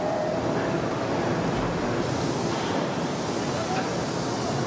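Steady factory-floor noise of a car body shop: a dense, even rush of machinery and conveyors running, growing hissier about two seconds in, with no single distinct event.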